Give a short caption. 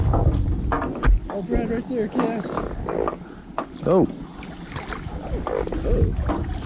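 Indistinct voices over a fluctuating low rumble on the microphone.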